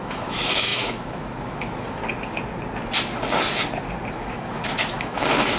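Spaghetti noodles being slurped into the mouth from a forkful: a loud hissing slurp about half a second in, then several shorter slurps in the second half.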